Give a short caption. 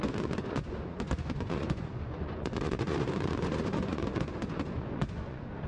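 Castillo aerial fireworks display by Pirotecnia Martí.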